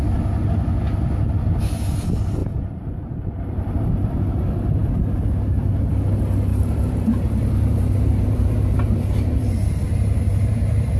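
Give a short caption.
1965 Autocar tow truck's six-cylinder turbo diesel engine idling steadily.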